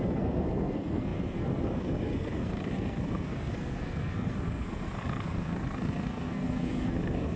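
Bell 407 helicopter in a low hover, its four-blade main rotor and turboshaft engine running steadily. A steady hum comes in about five and a half seconds in.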